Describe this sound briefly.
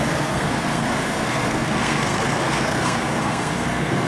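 Construction-site noise from track-laying work: machinery runs steadily.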